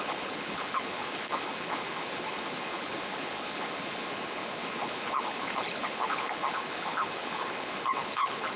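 Common toads (Bufo bufo) calling in the mating season: short croaking notes, a few at first, then coming thick, several a second, in the last couple of seconds, over a steady hiss.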